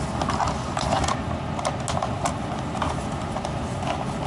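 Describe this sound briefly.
Scattered light metallic clicks and taps of a screwdriver and bolts being worked into a starter motor's solenoid.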